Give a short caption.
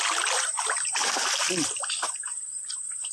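A hooked snakehead thrashing and splashing at the water's surface as it is fought on a light spinning rod, its pull described as very strong.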